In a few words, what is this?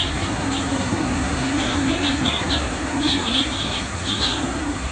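chirps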